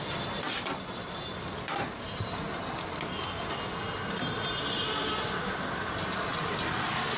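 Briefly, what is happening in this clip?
Road traffic passing on a busy street, swelling and fading. A few sharp metal clinks come from a spatula and tongs against the stall's steel shawarma tray.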